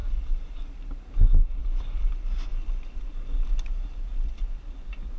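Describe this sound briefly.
Mountain bike descending a dirt trail at speed, heard through an action camera: a steady low wind rumble on the microphone with scattered knocks and rattles from the bike.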